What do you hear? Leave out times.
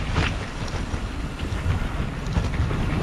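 Wind buffeting the microphone while riding a bike, a dense rumbling noise with scattered knocks and rattles.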